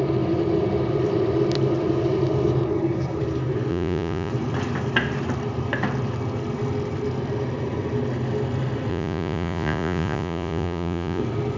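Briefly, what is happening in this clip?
A wooden spoon stirring a saucepan on a gas stove, with scattered light clicks against the metal, over a steady low whirring hum that does not change.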